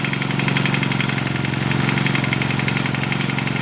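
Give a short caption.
Old Tossa motorcycle's small engine idling steadily at a constant pitch.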